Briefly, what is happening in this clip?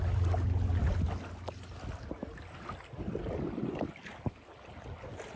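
Lake water lapping and splashing, with wind on the microphone.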